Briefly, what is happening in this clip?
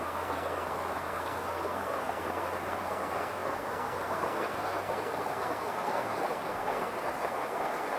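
Shallow river water running over a gravel riffle: a steady rushing, gurgling flow.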